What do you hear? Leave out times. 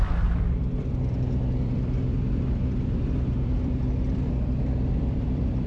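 Small single-engine aeroplane's engine and propeller droning steadily, heard inside the cabin.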